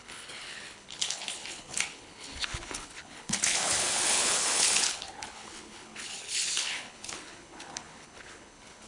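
Cardboard TV carton being handled close to the microphone: rustling and scraping with a few sharp knocks, and one loud scrape lasting over a second about three and a half seconds in.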